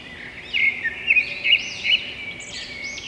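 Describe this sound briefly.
Small birds chirping and twittering.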